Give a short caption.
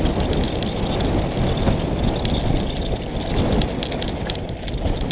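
Mountain bike riding fast down a rocky singletrack: tyres crunching over loose stones and gravel, with the bike rattling over rocks in a steady stream of clicks and knocks, under a constant rumble of wind noise on the microphone.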